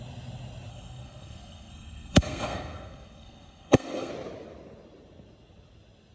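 Two aerial firework bursts about a second and a half apart, each a sharp bang followed by a rumbling echo that fades over a second or so.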